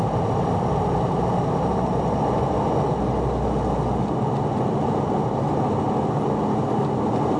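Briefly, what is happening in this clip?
Steady roar of jet engines and rushing air inside an airliner cabin, heard at a window seat.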